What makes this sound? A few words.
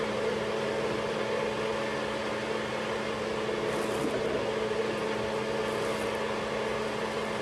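blender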